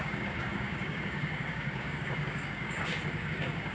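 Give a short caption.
Automatic car AC refrigerant charging machine running with a steady motor hum during its leak-test, vacuum and gas-charging cycle.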